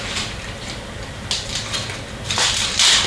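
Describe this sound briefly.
A pack of hockey trading cards being torn open and handled.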